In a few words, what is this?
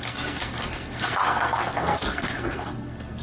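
packaging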